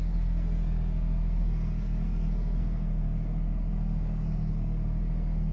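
Tractor running a trailed forage harvester while it picks up cut grass for silage: a steady low engine drone that holds even throughout.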